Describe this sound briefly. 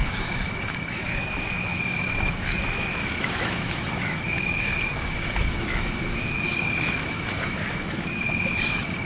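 Night chorus of calling animals.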